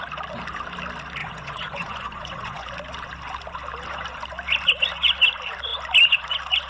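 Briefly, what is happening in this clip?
Steady rush of running water, like a stream or small waterfall, broken several times by clusters of short, rapid, high-pitched chirps.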